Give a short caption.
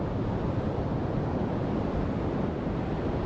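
Surf washing onto a beach, a steady unbroken wash of noise, with wind on the microphone.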